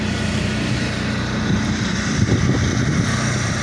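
Gas engine of a pressure washer running steadily with a low, even hum.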